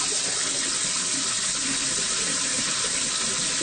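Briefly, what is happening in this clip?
Water sprayer spraying water in a steady hiss.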